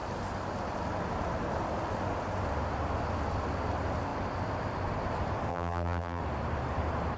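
Steady low engine drone, like a distant aircraft or traffic, with a faint high ticking repeating about four times a second that stops about five and a half seconds in. The drone drops off suddenly near the end.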